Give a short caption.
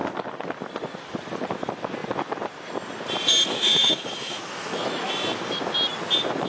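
Steady road traffic noise.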